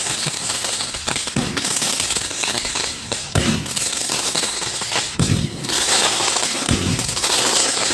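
Fireworks going off: a steady spraying hiss of sparks, with five sharp bangs about every two seconds.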